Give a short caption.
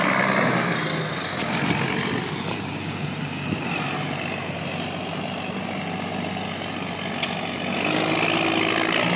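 Case IH Puma 180 tractor's turbocharged six-cylinder diesel, straight-piped straight off the turbo, running loud. It fades somewhat as the tractor pulls away.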